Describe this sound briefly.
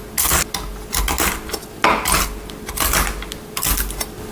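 Plastic zip-top bag crinkling and rustling, and a packet rustling as almonds are tipped onto a wooden cutting board. Later a chef's knife chops the nuts on the wooden board in a quick run of sharp knocks.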